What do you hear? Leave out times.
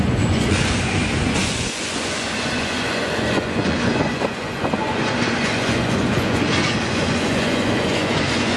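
A double-stack intermodal freight train's cars rolling past at close range: a loud, steady rumble and clatter of steel wheels on the rails, with a couple of brief dips in level as the cars go by.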